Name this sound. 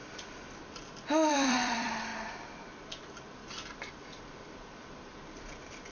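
scissors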